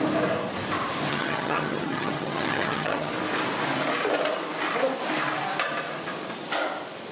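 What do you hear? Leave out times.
A large aluminium pot of water boiling hard over a wood fire, a steady hiss of steam and bubbling.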